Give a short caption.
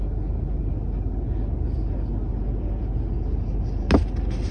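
A penny scratching the coating off a scratch-off lottery ticket, in scraping spells that come and go.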